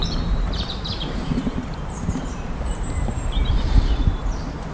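Small birds chirping in short phrases, over low rustling and soft knocks of movement on the stream bank.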